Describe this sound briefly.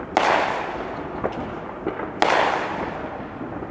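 Aerial fireworks bursting overhead.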